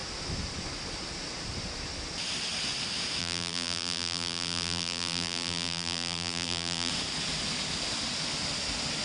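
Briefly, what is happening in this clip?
Waterfall in full flow after heavy rains, rushing steadily where the water pours down the rock face straight into the plunge pool.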